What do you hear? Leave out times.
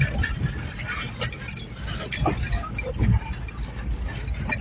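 Loose things rattling and clinking inside a vehicle's cabin as it drives over a rough sandy dirt track, over a low rumble from the vehicle.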